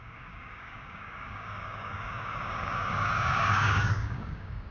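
A vehicle passing by: tyre and engine noise swelling steadily, loudest about three and a half seconds in, then falling away quickly.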